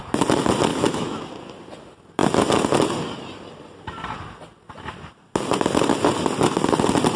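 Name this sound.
fireworks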